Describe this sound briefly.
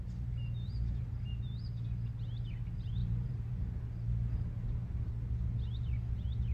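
Outdoor ambience: birds chirping in short scattered calls over a steady low hum.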